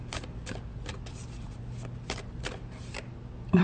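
Tarot deck being shuffled by hand: a run of quick, irregular card flicks that stops a little after three seconds in. A woman starts speaking just before the end.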